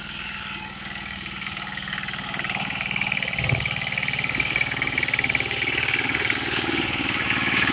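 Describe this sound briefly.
Greaves power weeder's single-cylinder engine running steadily as the walk-behind tiller churns wet soil, growing louder as it comes closer.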